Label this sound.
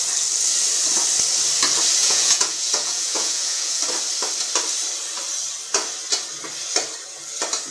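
frying food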